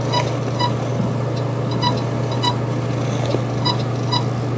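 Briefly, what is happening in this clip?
Desktop computer tower beeping.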